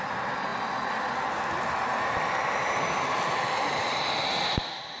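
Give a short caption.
HO scale model freight train running past on the layout track, its locomotives and cars rolling along steadily and getting louder as the locomotives pass close.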